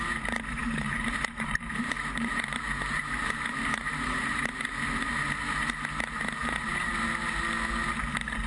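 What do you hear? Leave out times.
Modified Production speedway race car's engine running hard at race pace, heard from inside the cockpit; loud and steady, its pitch rising and falling slightly as the throttle changes.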